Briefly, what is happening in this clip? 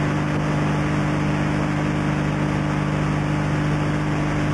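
Steady electrical mains hum with a layer of hiss on the sound track of an old analog video recording.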